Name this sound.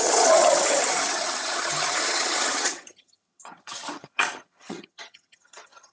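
running water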